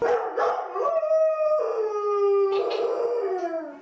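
A dog howling: a couple of short yips, then one long howl that steps down in pitch and tapers off near the end.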